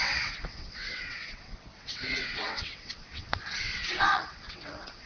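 A few short, harsh animal calls, a second or two apart, with a couple of sharp clicks between them.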